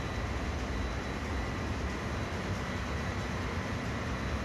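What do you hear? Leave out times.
Ship's engine-room machinery running steadily: a loud, even rumble with a thin steady high whine over it.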